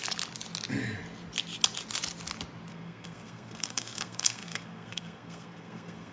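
Wrappers of hockey-card packs crinkling and crackling as they are handled, with irregular sharp crackles, the loudest just before two seconds in and again near the middle.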